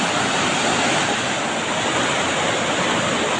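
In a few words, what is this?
river rapids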